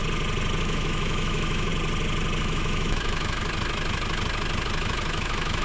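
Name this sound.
diesel engine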